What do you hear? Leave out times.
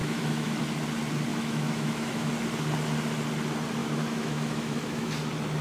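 Steady low hum of a ventilation fan, unchanging throughout.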